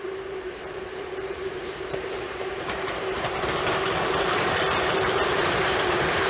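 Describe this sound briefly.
A VL10 electric locomotive approaches at the head of a freight train of gondola wagons.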